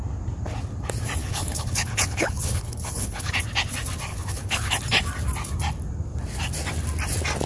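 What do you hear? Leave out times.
Toy poodle puppy panting, with many scattered sharp clicks.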